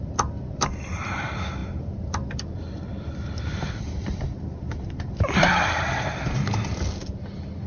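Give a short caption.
Metal hand tools clicking and clinking irregularly as a ratchet and Torx bits are handled.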